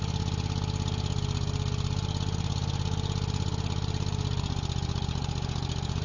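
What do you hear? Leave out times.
Vermeer CTX50 mini skid steer's engine running steadily just after starting, with a wavering tone over it as the bucket is moved.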